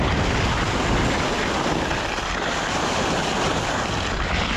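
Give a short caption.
Wind buffeting the microphone and skis scraping over the snow during a downhill ski run.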